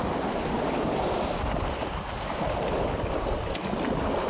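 Wind buffeting the microphone over washing sea water: an even, steady rushing noise with a low rumble.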